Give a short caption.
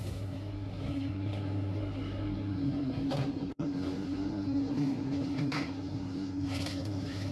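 Dry, crisp leaves crackling as they are handled and crumbled by hand, in several bursts, over a steady machine hum.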